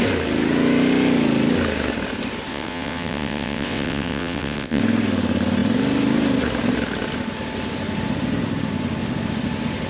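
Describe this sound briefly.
Yamaha Ténéré 700's parallel-twin engine ridden at low speed in a low gear on a rough trail, its revs rising and falling over and over as the throttle is opened and closed.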